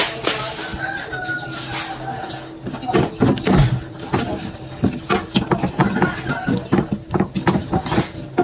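Wooden spoon stirring a thick cream peppercorn sauce in a nonstick frying pan: irregular knocks and scrapes of the spoon against the pan, busier from about two and a half seconds in.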